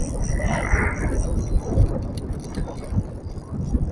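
Wind buffeting the microphone on an open boat at sea: a steady low rumble with irregular gusty thumps and a few light clicks.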